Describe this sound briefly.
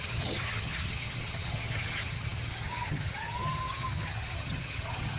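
Meat and seafood sizzling steadily on a barbecue, with a few small pops.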